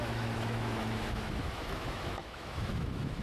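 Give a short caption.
Whitewater rushing steadily through a rocky slalom channel.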